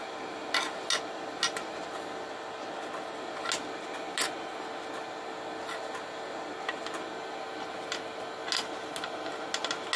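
Hard plastic 3D-printed parts clicking and tapping as they are handled and set down on a printer bed: scattered sharp clicks, the loudest about half a second in, over a faint steady hum.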